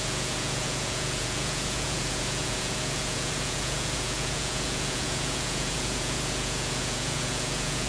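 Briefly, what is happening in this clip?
Steady hiss with a low hum underneath and no other sound: the background noise of a silent old film transfer.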